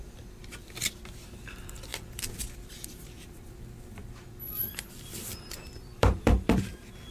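Clear hard-plastic trading-card holder being handled, with faint light ticks, then a quick run of about four sharp clicks about six seconds in as the card is put into it and the case is closed.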